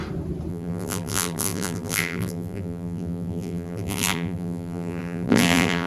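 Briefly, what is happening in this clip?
Eggs being knocked and cracked against a stainless-steel mixing bowl: a series of sharp taps and clicks.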